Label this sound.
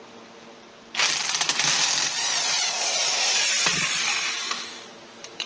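impact wrench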